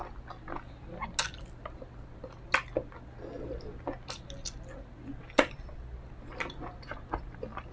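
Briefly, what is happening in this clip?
Close-up eating sounds picked up by a clip-on microphone.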